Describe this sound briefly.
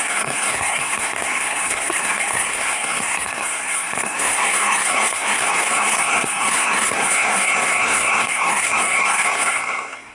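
Electric mixer grinder motor running at full speed, grinding dried mushroom pieces to powder in its steel jar, with the dry pieces ticking against the jar.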